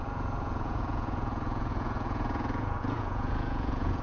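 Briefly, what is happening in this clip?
KTM 525 XC quad's single-cylinder four-stroke engine running under way at road speed.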